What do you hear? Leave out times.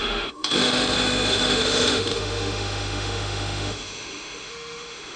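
Pod coffee machine's pump running with a steady hum as it pushes hot water through the pod into the cup.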